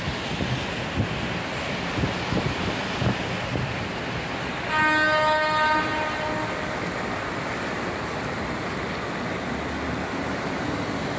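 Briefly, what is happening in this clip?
Cars driving through king-tide floodwater on a city street, their tyres splashing and hissing through the standing water.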